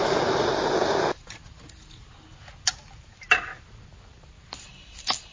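Steady car running noise that cuts off abruptly about one and a half seconds in. Then it is quiet, with a few scattered sharp clicks and knocks.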